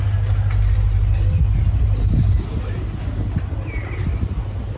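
Outdoor ambience: a steady low rumble with a few faint bird chirps over it.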